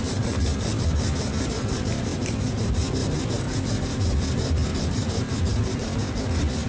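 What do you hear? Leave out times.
Crayon rubbing back and forth on paper as a drawing is coloured in: a faint, continuous scratchy rubbing.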